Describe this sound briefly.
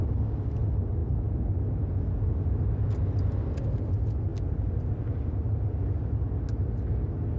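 Car engine and road noise heard from inside the cabin while driving.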